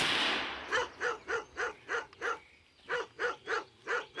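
A single rifle shot cracks just after the start and echoes away. About a second later a hunting dog starts barking in a steady rhythm, roughly three to four barks a second, with a short break midway.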